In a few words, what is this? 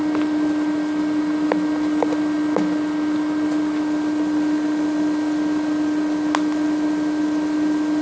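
hum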